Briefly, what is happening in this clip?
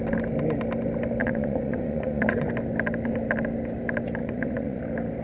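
A boat engine hums steadily under scattered clicks and knocks of fishing gear being handled in a small boat.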